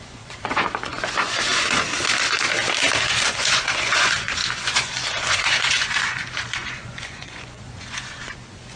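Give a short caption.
A sheet of printed paper crumpled into a ball by hand.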